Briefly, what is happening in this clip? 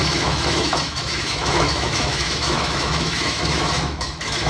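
Electric overhead hoist motor running steadily, starting abruptly, as it lowers a fibreglass boat hull on slings onto its cradle.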